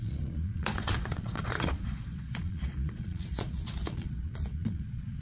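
A deck of oracle cards being shuffled by hand: a quick run of card flicks starting about half a second in, then scattered single card clicks.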